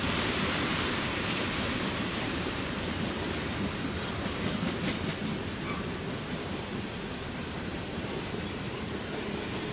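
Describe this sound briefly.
Freight cars of a long mixed freight train rolling steadily past close by, their wheels clicking over the rail joints over a continuous rumble.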